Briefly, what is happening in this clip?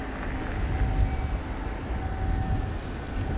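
Road traffic passing.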